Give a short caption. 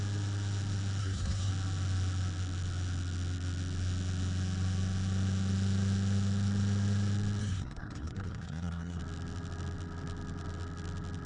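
Motorcycle engine running steadily on the move, with wind rushing over the bike.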